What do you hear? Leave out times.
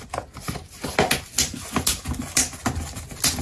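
Kraft-paper protein powder bag rustling and crinkling as it is handled and closed.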